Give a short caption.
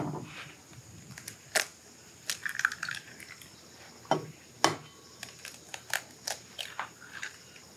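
Eggs cracked one after another over a glass bowl.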